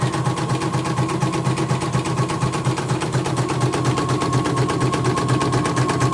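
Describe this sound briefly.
CNY portable embroidery machine stitching a design, its needle running in a rapid, even rhythm.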